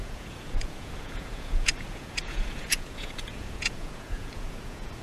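Scattered sharp clicks, about seven in all, the loudest about one and two seconds in, over a low steady rumble of wind on the microphone.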